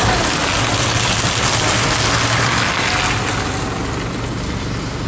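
House truck's engine running as the truck moves off, a steady low hum under road and engine noise that grows fainter about two-thirds of the way through.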